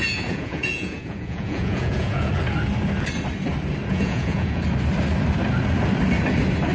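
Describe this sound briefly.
CSX mixed freight train rolling past: a steady low rumble of the cars with wheels clicking over the rail joints.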